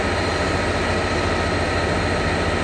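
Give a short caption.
Steady machine-like hum and hiss with two thin, steady whistling tones over it, unchanging throughout.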